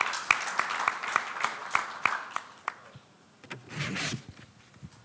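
Audience applauding after a lecture, with sharp individual claps; the clapping dies away about three seconds in. A brief noise follows about four seconds in.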